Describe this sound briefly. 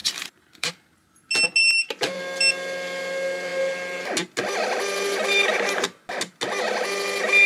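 Thermal shipping-label printer printing labels: a few clicks and short high beeps.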